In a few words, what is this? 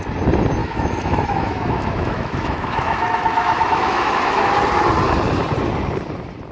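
garbage truck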